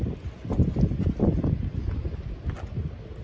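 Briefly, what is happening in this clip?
Wind gusting and buffeting the microphone.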